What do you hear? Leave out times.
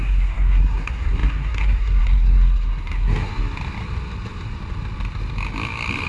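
ATV engine running at riding speed under heavy wind buffeting on the onboard camera's microphone, with dirt and stones clattering against the machine.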